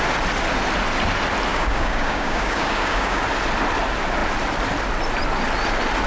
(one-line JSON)
{"title": "Rue Saint-Julien, Plouhinec, France - Summer night in Brittany", "date": "2018-07-29 22:00:00", "description": "Recorded during a warm summer night in Audierne. You can hear crickets and the waves as the sun has completely settled down.", "latitude": "48.01", "longitude": "-4.54", "altitude": "7", "timezone": "Europe/Paris"}